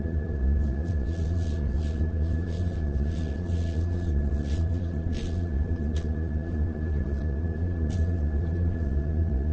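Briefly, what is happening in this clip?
Steady low hum with two faint steady tones over it, and a few soft clicks and rustles as hands work through curled hair.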